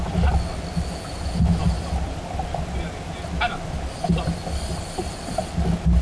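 Uneven low rumble of a small boat sitting on the water, with a few faint short clicks.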